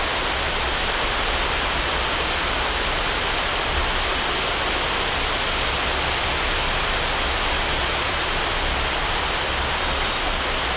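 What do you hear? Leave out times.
Steady outdoor wind noise with small birds chirping: faint, scattered high chirps.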